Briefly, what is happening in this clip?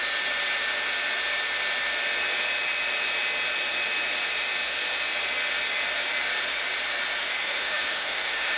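Craft embossing heat gun running steadily, its fan motor giving a constant whine over a blowing hiss as it melts embossing powder on a paper flower.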